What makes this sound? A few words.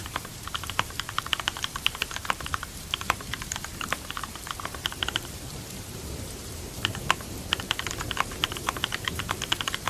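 computer keyboard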